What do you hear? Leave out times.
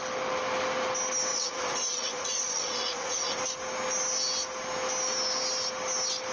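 Nail e-file running just under 15,000 RPM with a bit grinding down a thick poly gel nail in short, irregular strokes: a high scratchy grinding over a steady motor hum, the bit cutting straight through the gel without stalling.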